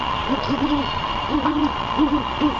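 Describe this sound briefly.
Great horned owl hooting: two short series of deep hoots.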